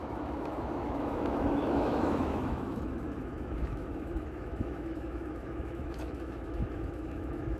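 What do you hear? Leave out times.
Bicycle riding along a paved road: a steady rush of tyre and wind noise.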